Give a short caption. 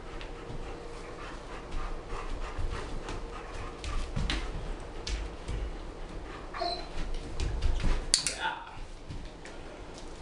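A German Shepherd Dog moving about and stepping onto books during clicker training: a string of sharp clicks from a training clicker marking her moves, with panting and a few brief whines.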